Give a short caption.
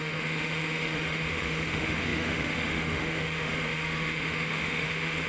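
Ultralight trike's engine and propeller running steadily in flight, with wind rumbling over the microphone.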